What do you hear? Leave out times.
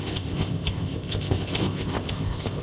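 2001 Toyota Tundra 4x4 driving slowly over a rough, overgrown trail, heard from inside the cab: a steady low engine hum with scattered clicks and knocks.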